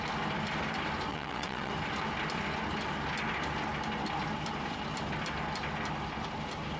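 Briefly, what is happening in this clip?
Old tractor engine running steadily as the power unit for a shop-built circular sawmill, with no log in the cut.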